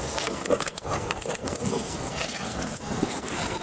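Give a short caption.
Police body-camera audio: steady hiss with rustling and scraping of clothing and handling against the camera's microphone, and a few faint knocks.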